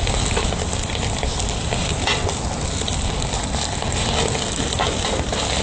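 Lamb kebab skewers sizzling over a charcoal fire in a mangal grill: a steady hiss dotted with small crackles and pops, one sharper pop about two seconds in.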